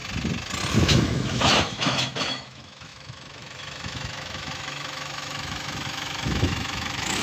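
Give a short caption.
Diesel engine of a Mahindra EarthMaster VX backhoe loader running close by.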